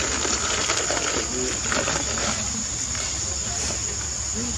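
Steady high-pitched drone of insects in the forest, with a few faint scattered clicks.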